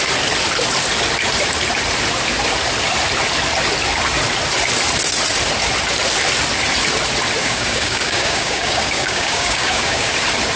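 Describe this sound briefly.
Small slow-flowing stream trickling steadily.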